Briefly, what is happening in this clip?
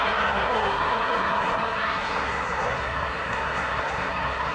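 Class 66 diesel locomotive running light engine, its two-stroke V12 engine note rising steadily as it pulls away.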